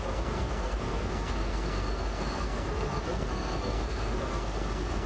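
Indian Railways express train pulling out of a station, heard from inside a passenger coach: a steady rumble of the wheels on the track, with a faint thin high whine from about one and a half seconds in until past the middle.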